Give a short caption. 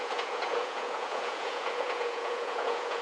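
A train running on the rails out of sight.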